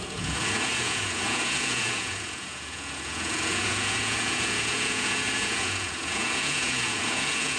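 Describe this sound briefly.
Suzuki Carry Extra's 1.0-litre four-cylinder engine idling with its cover open.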